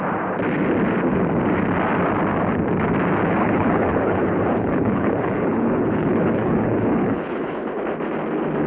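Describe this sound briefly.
Bomb explosions rumbling almost without a break over a steady engine drone, on a muffled old film soundtrack.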